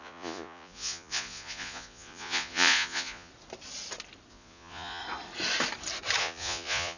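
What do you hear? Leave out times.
Irregular scraping and rubbing strokes on rock, with small knocks, as small sea snails are scraped off a boulder into a bucket.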